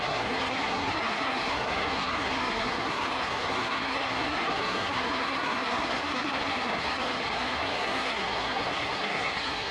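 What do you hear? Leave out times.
Freight train with an EF210 electric locomotive passing.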